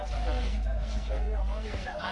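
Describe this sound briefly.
People's voices talking, not clearly made out.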